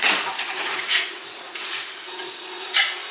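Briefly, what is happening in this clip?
Rustling and hard plastic clacks as a new water dispenser is unpacked and its plastic drip tray handled.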